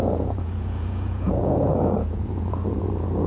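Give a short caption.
A person's imitation of an angry wolf's growl: rough, rasping growls in bursts.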